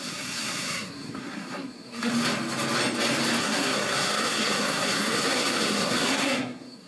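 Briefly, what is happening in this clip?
Turning tool cutting into a spinning wooden vase blank on a Vicmarc VL300 wood lathe, a steady scraping rasp over the lathe's running motor.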